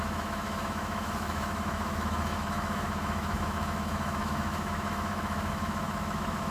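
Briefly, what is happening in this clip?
Steady mechanical hum of a running machine, even and unchanging.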